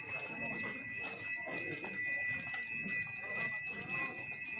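A bell ringing steadily at a high, unchanging pitch, over a low murmur of voices.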